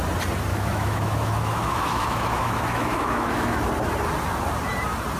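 Road traffic: a steady low engine rumble under the hiss of passing cars, swelling slightly about one and a half to three and a half seconds in.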